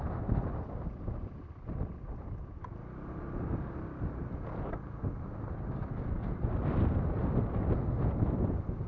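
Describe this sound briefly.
Wind buffeting the camera microphone, a loud low rumble that rises and falls in gusts.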